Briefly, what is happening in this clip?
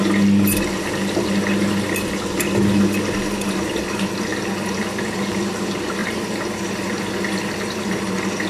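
Daewoo DWD-FT1013 front-loading washing machine in its rinse, the drum turning slowly with wet laundry and water splashing inside.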